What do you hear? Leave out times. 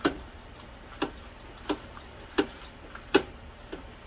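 A spatula clicking against a small stainless steel insert pan while easing meatloaf in from the pan's sides.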